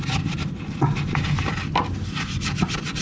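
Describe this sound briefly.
A brush scrubbing the scooter's soapy aluminium CVT housing.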